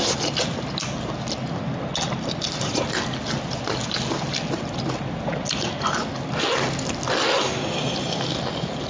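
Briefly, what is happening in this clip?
Close-miked biting and chewing of soft, sauce-covered braised sheep tripe: wet squelching mouth sounds and irregular small clicks, with a few louder wet bursts.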